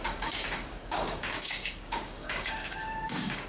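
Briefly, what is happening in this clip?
Kitchen scissors snipping through raw shrimp shells: a run of irregular crisp cuts and clicks.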